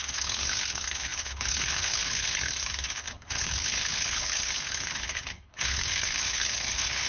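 Corded electric impact wrench hammering on an ATV's rear axle nut, trying to break it loose. It runs in three long bursts with short breaks between them and stops just before the end.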